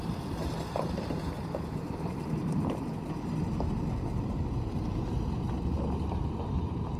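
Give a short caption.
2012 Blue Bird Vision school bus driving across a gravel lot, its engine running steadily with a low rumble and faint crunches of gravel under the tyres.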